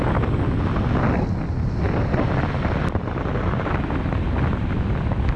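Steady wind and road noise from a Toyota Land Cruiser Prado driving along a street, picked up by a camera mounted on the outside of the car.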